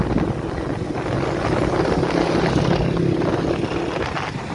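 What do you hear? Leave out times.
A vehicle driving along a road: a steady engine hum under road noise and wind rushing over the microphone.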